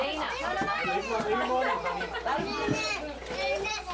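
Several young children's voices talking at once, overlapping chatter.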